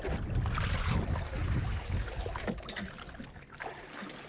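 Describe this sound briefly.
Wind and sea noise aboard a fishing boat.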